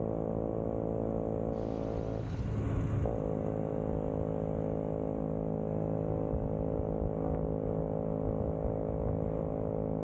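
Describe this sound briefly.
Vespa scooter engine running steadily on the road.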